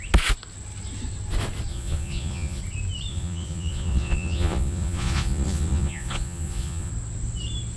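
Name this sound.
bird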